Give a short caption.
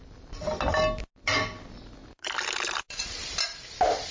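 Kitchen sounds in quick succession, broken by abrupt cuts: a knife chopping on a wooden cutting board, metal utensils clinking against a frying pan, and food sizzling in the pan.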